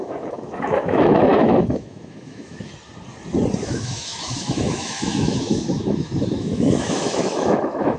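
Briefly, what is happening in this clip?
Wind rumbling and buffeting on the microphone of a camera riding on a moving bicycle.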